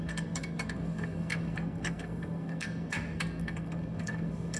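Irregular light metallic clicks and taps of a bolt and spacer block being handled and fitted inside a steel vehicle frame rail, with one sharper tap a little after three seconds in.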